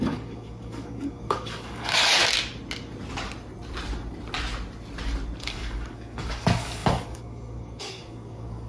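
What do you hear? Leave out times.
Dried chickpeas poured from a plastic jar into a plastic bowl.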